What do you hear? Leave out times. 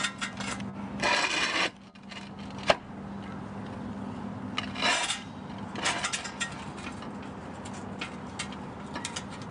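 Roof tiles and metal mounting brackets being handled on a tiled roof: irregular clinks, knocks and short scrapes of tile and metal.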